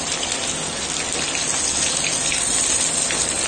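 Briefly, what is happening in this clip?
Breadcrumb-coated Bombay duck (bombil) fillets frying in hot oil in a pan on full flame: a steady sizzle with faint crackles.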